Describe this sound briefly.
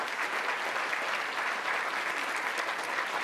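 A large audience applauding, steady dense clapping from many hands.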